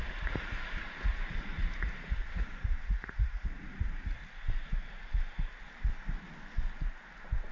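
Dull low thumps, two or three a second and irregularly spaced, over a steady hiss.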